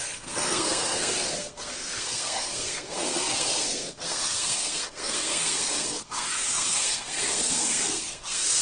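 A stick of chalk rubbed on its side across a blackboard, shading in long scratchy strokes about one a second with brief breaks between them, louder toward the end. The sound is played in reverse.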